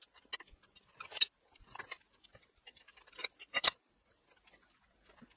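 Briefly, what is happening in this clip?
Steel knife and fork cutting through pan-fried chicken and scraping and clicking on a ceramic plate, in several spells of sharp clicks and scrapes with short pauses between.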